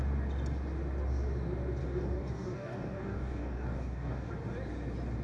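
Indoor tennis court ambience: a low steady rumble that eases about two seconds in, indistinct voices, and a few faint tennis ball hits.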